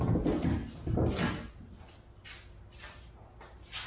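Clunks and scraping creaks of an Audi R8 body shell being shifted and lowered onto a stripped C5 Corvette chassis, in a string of short bursts, the loudest two in the first second and a half.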